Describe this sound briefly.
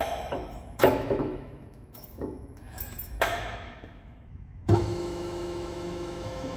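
Several sharp metal clanks as steel blocks and the heavy rod are set in place in the press.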